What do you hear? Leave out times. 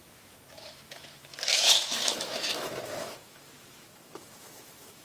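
Foam kit trays being handled and set down on a cutting mat.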